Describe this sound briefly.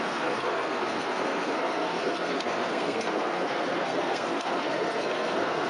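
Textile machinery running: a loud, steady mechanical clatter that keeps an even level, with no let-up.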